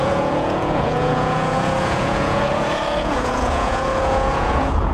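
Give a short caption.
BMW E92 M3's 4.0-litre V8 accelerating hard, heard from inside the cabin.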